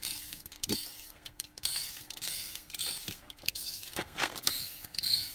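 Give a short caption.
Hand screwdriver backing screws out of the plastic back cover of a SMART Board 600 Series pen tray.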